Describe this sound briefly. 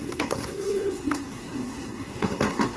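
A wooden spoon stirring basmati rice in a metal cooking pot, knocking and scraping against the pot.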